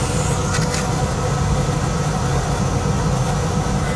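Steady low hum and faint hiss of a fan or blower running, with a brief faint scratch a little under a second in.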